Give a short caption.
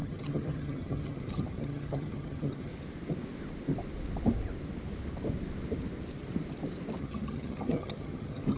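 Water lapping and sloshing against a kayak hull.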